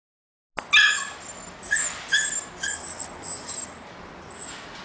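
A small dog giving a run of short, high-pitched yips and whines, starting about a second in, the loudest in the first two seconds, then fainter.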